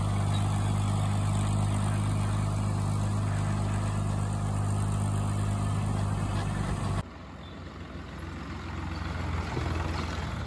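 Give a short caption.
Swaraj 742 NXT tractor's diesel engine running steadily with a low hum.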